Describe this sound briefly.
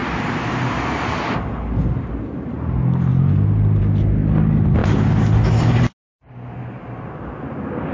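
Outdoor street sound with road traffic.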